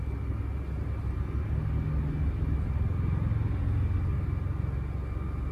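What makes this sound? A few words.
rumble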